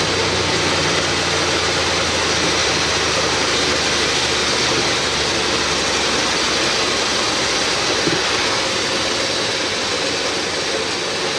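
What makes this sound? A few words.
pickup truck engine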